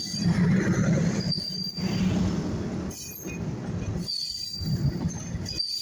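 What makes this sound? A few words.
train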